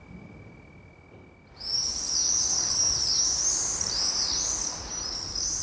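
A large flock of birds calling: many overlapping high chirps start suddenly about one and a half seconds in and go on steadily and loudly. Before that there is only a faint steady high tone.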